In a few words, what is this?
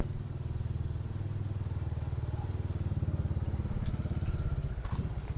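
engine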